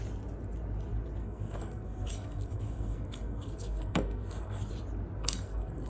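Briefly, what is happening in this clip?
Close-miked eating sounds of a person biting and chewing grilled chicken and flatbread: many short wet mouth clicks and a few crunches, over a low steady hum.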